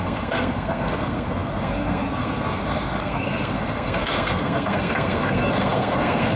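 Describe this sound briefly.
Heavy machinery working: a steady low diesel rumble of excavators and dump trucks with occasional sharp knocks.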